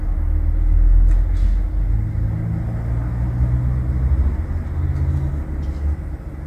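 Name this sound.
vehicle engine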